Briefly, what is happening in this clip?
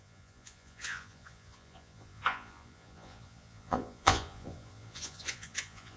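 Eggs tapped on the rim of a bowl and their shells cracked and pulled apart: a few faint, sharp taps.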